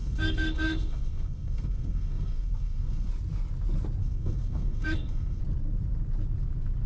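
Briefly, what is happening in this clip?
Maruti Suzuki Ciaz sedan heard from inside the cabin as a steady low engine and road rumble while driving through a narrow lane.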